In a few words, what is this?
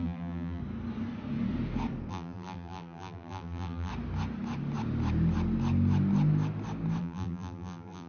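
pencil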